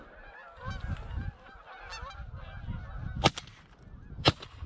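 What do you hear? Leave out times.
A flock of geese honking continuously, many calls overlapping.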